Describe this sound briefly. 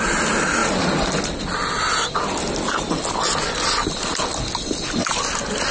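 Close-up eating sounds: a man chewing rice and beef curry with his mouth open.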